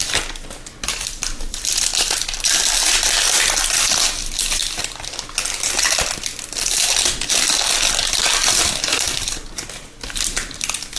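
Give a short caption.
Foil trading-card pack wrappers being torn open and crinkled by hand.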